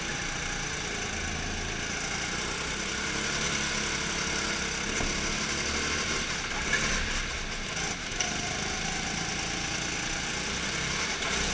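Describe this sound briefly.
Go-kart engine running hard, heard from on board the kart, its pitch rising and falling as the driver lifts and accelerates through the corners.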